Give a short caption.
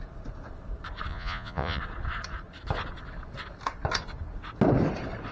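Rifle shots from the prone shooter.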